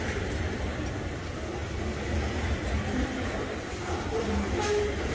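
A train rolling along the track: a steady low rumble of the wagons on the rails.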